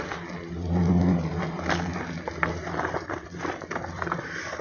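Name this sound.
hornets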